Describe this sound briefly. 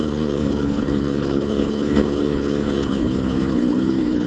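Dirt bike engine running on a rocky trail.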